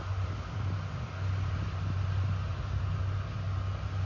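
Boat engine running with a steady low rumble.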